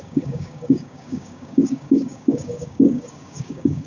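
Felt-tip marker writing on a whiteboard: a run of short, irregular strokes as letters are drawn.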